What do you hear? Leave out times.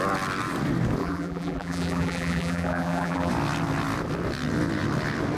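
Several MX1-class motocross bikes racing past, their engines revving up and down one over another, pitch rising and falling as the riders work the throttle through the turns.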